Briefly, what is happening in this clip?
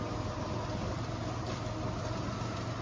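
Motor vehicle running steadily, a constant mix of engine hum and road or wind noise with a faint tone that drifts slightly in pitch.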